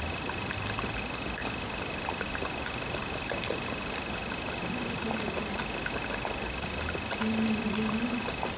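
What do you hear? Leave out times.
European badger eating from a dish: faint, irregular clicks and crunches of chewing and of its snout against the dish.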